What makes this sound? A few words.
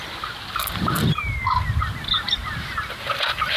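fowl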